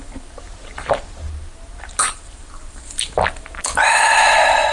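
A man's drawn-out, raspy exclamation of a little over a second near the end, right after downing a shot of soju. A few small clicks come before it.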